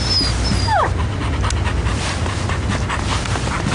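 Small terrier whining: a thin high whine near the start, then a short, steeply falling whine about a second in, followed by scattered light clicks.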